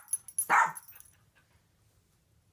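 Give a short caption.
Small dog barking at a guinea pig.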